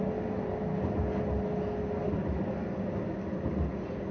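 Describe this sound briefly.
Edinburgh tram (CAF Urbos 3) running, heard from inside the passenger saloon: a steady rumble of wheels on rail with the whine of the electric traction drive.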